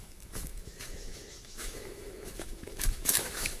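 Footsteps crunching and rustling through dry bamboo leaf litter and brush, a run of small crackles with a few louder crunches about three seconds in.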